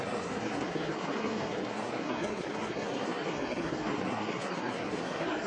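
Steady rushing of a mountain waterfall, water pouring down over rocks, with a few faint high chirps near the middle.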